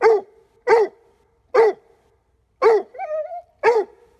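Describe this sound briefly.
Five-month-old leopard coonhound pup barking treed, head up at quarry in the tree.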